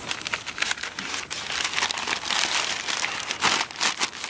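Brown kraft packing paper crinkling and rustling as it is crumpled and pulled out of a cardboard shipping box: a continuous run of dense crackles.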